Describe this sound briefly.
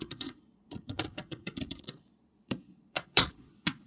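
Small magnetic balls clicking and snapping together in irregular runs of sharp clicks, with a few stretches of duller rattling between them.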